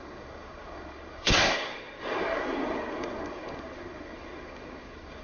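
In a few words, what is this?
rifle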